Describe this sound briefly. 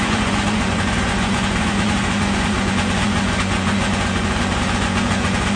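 Ski-Doo snowmobile's two-stroke engine cold-starting on the recoil pull cord.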